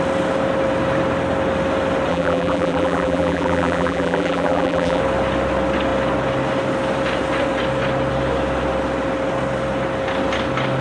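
An engine running steadily, with a low drone that swells now and then, under a constant steady hum and hiss.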